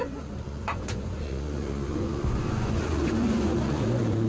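Motor vehicle engine running, a steady hum that grows louder toward the end, with two sharp clicks about a second in.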